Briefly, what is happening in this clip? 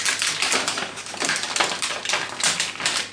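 Plastic clips on a washing machine's control-panel fascia being pressed and prised to free the circuit board, giving a string of irregular small clicks and rattles of plastic.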